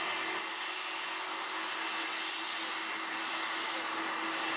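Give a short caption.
Boeing 747-400's GE CF6 turbofan engines running steadily as the airliner taxis, a loud even jet rumble with a high fan whine.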